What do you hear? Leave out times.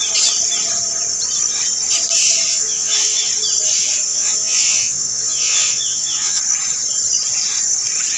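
Evening insect chorus: a steady, high-pitched drone.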